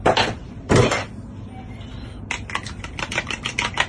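Raw eggs being beaten by hand with a fork in a plastic bowl: two sharp knocks in the first second, then from about two and a half seconds in a quick, even clicking of the fork against the bowl, several strokes a second.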